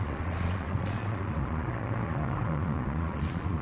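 A car engine running steadily with a low hum, and three short high hisses over it.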